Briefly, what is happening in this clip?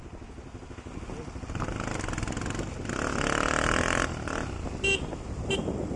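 Motorcycle running along a mountain road with wind on the microphone.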